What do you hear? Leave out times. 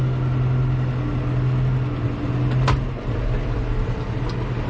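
A 90-horsepower tractor's diesel engine running steadily, heard from inside the cab while the tractor turns at the headland with its front roller and rear implement raised.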